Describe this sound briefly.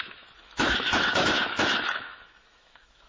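Close small-arms gunfire.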